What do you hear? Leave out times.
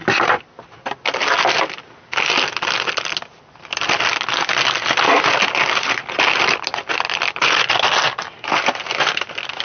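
Clear plastic bags crinkling and rustling in irregular bursts as plastic model-kit parts (sprues and a display stand) are handled and lifted out of a cardboard box, with cardboard shifting and a few sharp clicks and knocks.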